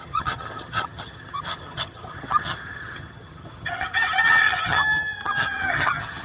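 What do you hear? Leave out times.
Peeping and rustling at a Muscovy duck's nest of hatching eggs and newborn ducklings: many short clicks and high pips.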